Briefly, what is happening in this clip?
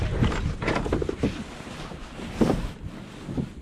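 Irregular knocks and scuffs as a hooked bass is brought to the side of a plastic fishing kayak and lifted out by hand.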